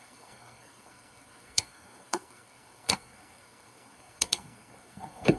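Computer mouse clicks: about six short, sharp clicks at uneven intervals, including a quick double click about four and a half seconds in, and a duller thump among them about five and a half seconds in.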